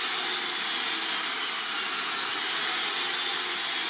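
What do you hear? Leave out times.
Handheld electric belt sander running on a steel sword blank.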